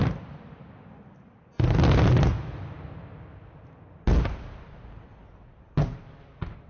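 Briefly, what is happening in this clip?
Aerial firework shells bursting one after another, each boom fading in a long echo.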